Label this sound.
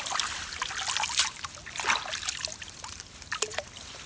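water splashing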